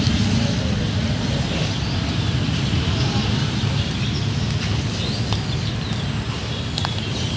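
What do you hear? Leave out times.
Outdoor pond-bank ambience.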